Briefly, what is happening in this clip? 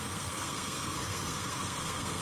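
Steady hissing noise played through studio speakers and picked up by a Shure SM7B microphone, switched from the plain recording to one with a FetHead inline preamp in the chain. The noise stays at the same level across the switch: the inline preamp does not reduce ambient noise.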